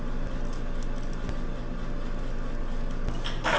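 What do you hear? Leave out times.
Kitchen clatter of a glass mixing bowl, a small glass cup and utensils as banana bread batter ingredients are added, with scattered clinks and a few sharp knocks over a faint steady low hum.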